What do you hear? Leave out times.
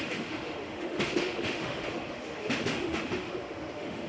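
Train running along the track, heard from on board.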